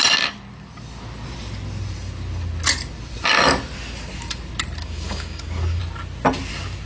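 A few short metallic clicks and clinks of a small screw and metal sewing-machine parts being handled by hand while a feed dog screw is fitted, over a faint low steady hum.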